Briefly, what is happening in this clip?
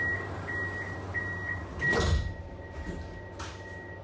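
Tram door-closing warning beeps.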